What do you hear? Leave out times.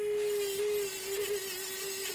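Pedestal bench grinder motor running with a steady hum while a brazed cast iron pulley is held against its spinning wire wheel, giving a scratchy brushing sound.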